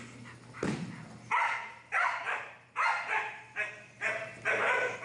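Seven-month-old Belgian Malinois puppy barking at a decoy in protection training, about eight sharp barks in quick succession.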